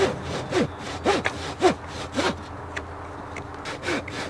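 Knife blade shaving wood by hand: a run of short scraping strokes, a little under two a second, fainter after the first couple of seconds.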